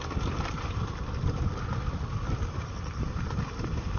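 Motorcycle ridden over a rough dirt track, with wind buffeting the microphone over the bike's running engine and road rumble.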